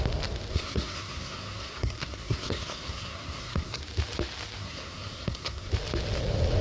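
Old record surface noise: irregular clicks and pops over a faint hiss, the crackle of a worn 78 rpm disc. A steady low rush comes in near the end.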